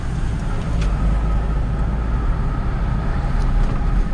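A vehicle driving off: a steady low engine and road rumble, with a small click about a second in.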